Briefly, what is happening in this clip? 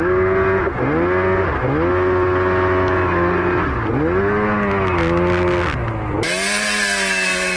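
Honda Odyssey ATV's two-stroke engine revving up and dropping back again and again under load as it drives.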